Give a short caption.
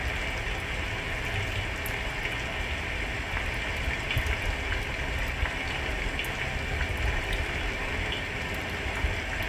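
Steady rain falling, with scattered sharp ticks of individual drops striking through it.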